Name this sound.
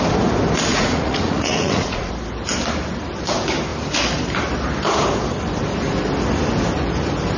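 knocks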